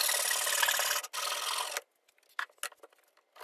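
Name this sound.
hand plane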